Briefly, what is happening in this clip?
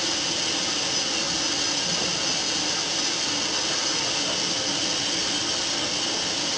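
Candy GO4 1274 LH washing machine running a delicate wash cycle as its drum turns: a steady rushing noise.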